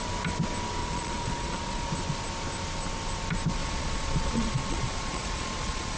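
Steady low electrical hum with a thin steady tone, broken by a few sharp clicks of a computer mouse and keyboard. The clearest clicks come near the start and again a little before three and a half seconds in.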